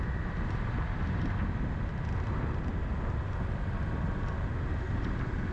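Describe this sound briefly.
Car driving steadily along a paved road.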